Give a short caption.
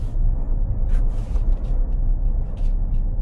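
2025 Hyundai Santa Fe on the move: a steady low road and drivetrain rumble.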